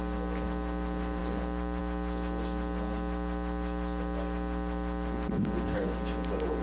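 Steady electrical mains hum, a low buzz with a stack of evenly spaced overtones, with a brief bump about five and a half seconds in.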